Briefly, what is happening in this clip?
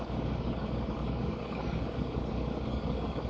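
Steady vehicle engine and road noise while travelling.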